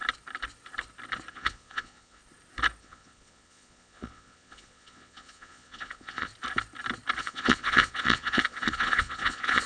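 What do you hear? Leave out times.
Rapid, irregular rattling and ticking of a head-mounted camera and the player's kit jostling as he runs over grass.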